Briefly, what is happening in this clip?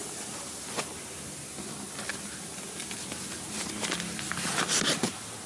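Handling noise: a few light clicks and taps.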